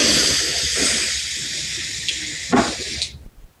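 A long, slow inhale through the nose into the microphone: a steady hiss lasting about three seconds that fades gradually before stopping. There is a short click near the end.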